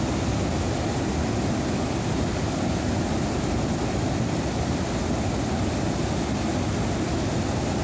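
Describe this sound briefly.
Floodwater pouring over a full tank's overflow weir and churning into white foam below: a loud, steady rush of water.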